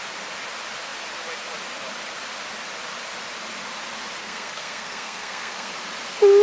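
Steady rushing of a rain-swollen mountain stream below. Near the end a person's short, loud cry rises and falls in pitch.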